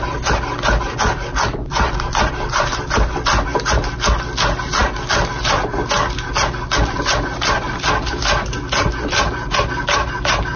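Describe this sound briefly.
Knife shredding iceberg lettuce on a wooden cutting board.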